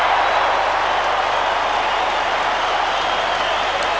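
Stadium crowd cheering and clapping for a goal just kicked, a steady wash of noise with no commentary over it.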